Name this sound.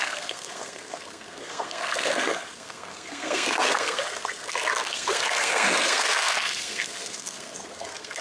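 waves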